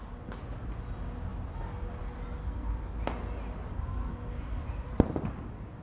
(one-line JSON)
{"title": "East Garfield Park, Chicago, IL, USA - fireworks green line - conservatory", "date": "2015-07-14 20:03:00", "description": "Recording of fireworks at the train stop. Recorded on sony pcm m10. Going home from gallery opening.", "latitude": "41.89", "longitude": "-87.72", "altitude": "185", "timezone": "America/Chicago"}